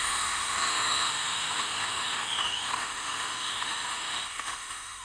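STIHL GTA 26 mini battery chainsaw starting up suddenly and running, cutting a fallen branch, with a high motor whine that dips briefly in pitch about two and a half seconds in. It winds down near the end.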